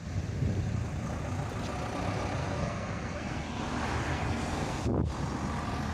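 PAZ-32053 bus engine running as the bus drives past among road traffic, the sound swelling about four seconds in. A short loud bump comes just after five seconds.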